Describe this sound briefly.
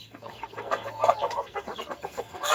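Flock of domestic hens clucking and calling in short, irregular bursts.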